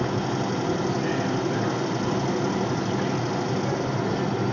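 Steady hum of a subway train standing at the platform with its doors open, from its air-conditioning and auxiliary equipment running while it waits to depart.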